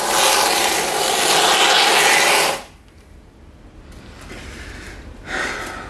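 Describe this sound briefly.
Aerosol can of expanding polyurethane foam dispensing through its applicator straw: a few short squirts.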